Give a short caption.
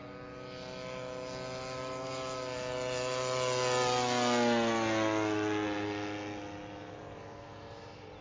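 Gasoline engines and propellers of large radio-control warbird models in flight, with more than one engine note layered together.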